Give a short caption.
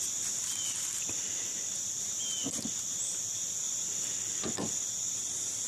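Steady high-pitched chorus of insects.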